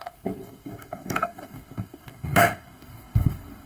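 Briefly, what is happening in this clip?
Plastic K'nex rods and connectors being handled and snapped together on a wooden tabletop: irregular small clicks and rattles, with a few louder sharp snaps spread throughout.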